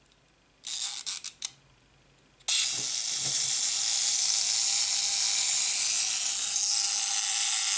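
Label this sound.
camera self-timer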